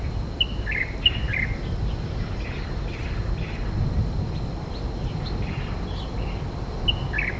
台26線龍坑, Hengchun Township - Birds
Birds sound, traffic sound, Beside the road
Zoom H2n MS+XY
Pingtung County, Hengchun Township, 台26線200號, 23 April 2018, 07:30